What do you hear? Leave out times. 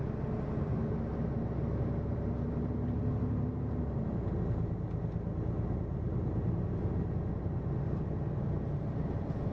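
Hino QKG-LV234N3 city bus's diesel engine under way.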